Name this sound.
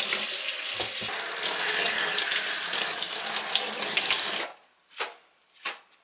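water tap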